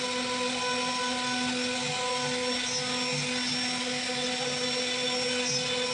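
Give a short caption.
CNC router spindle running at speed with a steady whine while its carving bit mills a relief into a wooden plank, a rougher cutting noise wavering underneath as the bit works through the wood.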